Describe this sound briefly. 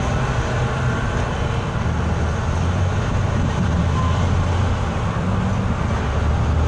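Steady low rumble of heavy diesel mining machinery running.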